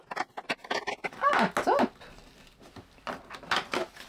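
Cardboard compartment door of an advent calendar being pried and torn open: a quick run of sharp paper-and-card clicks and crackles, with more near the end. A brief sound from a voice comes about one and a half seconds in.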